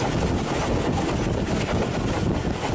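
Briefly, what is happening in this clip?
Pakistan Railways railcar running at speed, heard from on board: a steady rumble of wheels on track, with wind buffeting the microphone.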